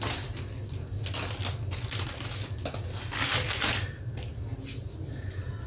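Plastic zip-top storage bag crinkling and rustling in several short bursts as it is handled and opened, loudest about three and a half seconds in. A low steady hum runs underneath.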